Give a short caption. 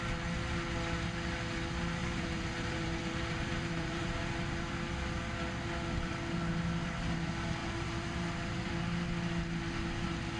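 Trailed JF forage harvester and its New Holland tractor running steadily under load while chopping grass from the swath and blowing it into a silage trailer, alongside the drawing-in tractor's engine. The sound is a constant machine drone with a steady hum.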